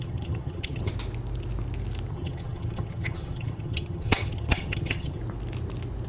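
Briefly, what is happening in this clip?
Maltese dog chewing hard homemade sweet potato dog cookies, with irregular sharp crunches as its teeth break the pieces.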